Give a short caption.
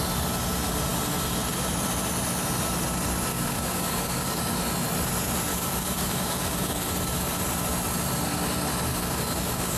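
Airbrush spraying primer surfacer.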